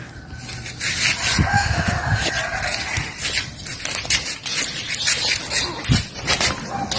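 A rooster crowing once, a held call of about a second and a half starting about half a second in, with a shorter call near the end. Scattered clicks, scuffs and soft thumps sound throughout.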